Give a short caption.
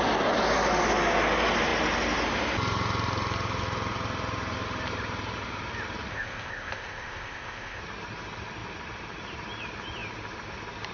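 Motor vehicle driving up close.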